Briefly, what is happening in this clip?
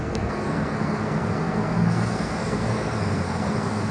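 Steady rumble and hum of an R42 subway train standing at an elevated platform with its doors open.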